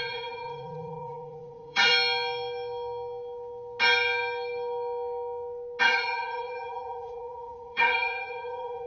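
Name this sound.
church bell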